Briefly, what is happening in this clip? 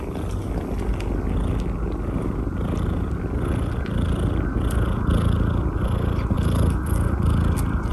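A nursing British colorpoint mother cat and her kittens purring.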